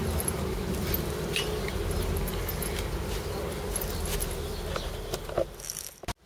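Light metallic jingling and clicking of a cat's collar tag as the cat scratches and grooms itself, over a steady low background rumble. The sound cuts out briefly about six seconds in.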